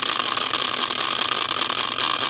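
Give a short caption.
Hand-spun industrial caster wheel turning freely on its axle, whirring steadily without slowing.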